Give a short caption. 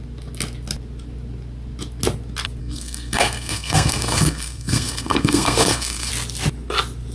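Packaging being torn open and crinkled: a few light rustles.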